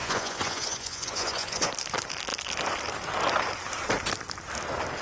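Boots kicking into a steep slope of loose gravel and stones while climbing, crunching and scraping with each step.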